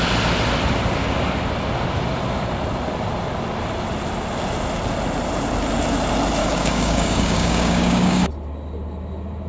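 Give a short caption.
Leyland National Mk2 bus engine running as the bus pulls away and passes, with tyre hiss on the wet road.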